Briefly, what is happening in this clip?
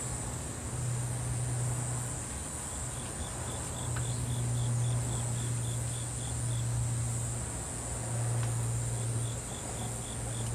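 Insects chirping by the water: a steady high-pitched trill.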